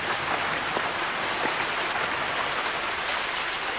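Rain falling steadily on open water, a dense even hiss with scattered single drop impacts.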